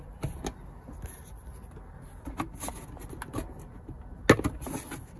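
Plastic trim cover around a Tesla Model S rear-view mirror being pulled down by hand against its retaining clips: scattered light plastic clicks and rubbing, with one sharp click about four seconds in.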